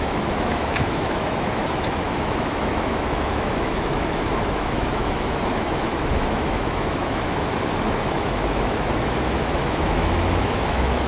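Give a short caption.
Heavy rain pouring down in a steady hiss during a thunderstorm downpour, with a couple of faint ticks of drops.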